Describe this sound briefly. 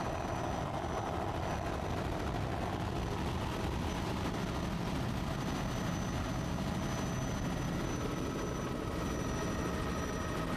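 Helicopter in flight heard from inside the cabin: loud, steady rotor and engine noise with a thin, high-pitched whine over it.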